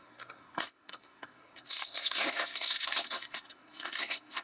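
Foil wrapper of a hockey card pack crinkling as it is torn open: a single click about a second in, then a dense crackle from about two seconds in, with scattered crinkles after it.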